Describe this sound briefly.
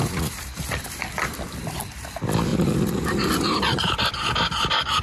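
French bulldog panting with heavy, rough breathing close to the microphone.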